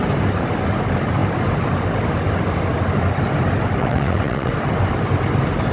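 Steady low rumble and hiss of background noise, with a brief low bump about a third of half a second in.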